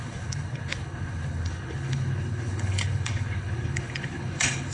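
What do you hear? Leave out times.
A snap-off utility knife scratching and picking at the plastic shrink-wrap seal of a boxed book set, with scattered small clicks and crinkles of plastic as the box is turned in the hands.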